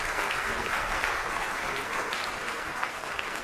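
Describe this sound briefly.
Theatre audience applauding steadily.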